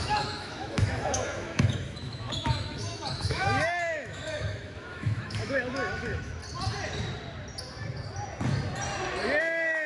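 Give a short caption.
Indoor basketball play on a hardwood court: sneakers squeaking sharply and the ball bouncing, with players' and spectators' voices echoing in the gym.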